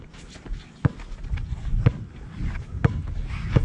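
Basketball dribbled on a court: five sharp bounces about a second apart, the last two closer together.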